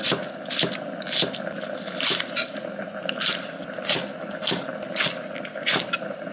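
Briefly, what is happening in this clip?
A kitchen knife chopping through onion, green onion and green chili peppers onto an end-grain wooden cutting board.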